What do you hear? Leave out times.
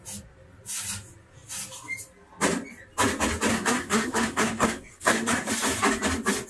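Electric arc welding of steel-wire rack joints: a few short strikes early on.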